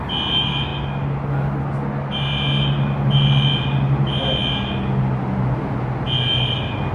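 Building fire alarm sounding its temporal-three evacuation pattern: three loud, high-pitched tone pulses about a second apart, then a short pause, repeating. The alarm is believed to have been pulled as a prank.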